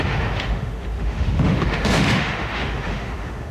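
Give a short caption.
Combat gunfire and explosions of a mock street-fighting exercise.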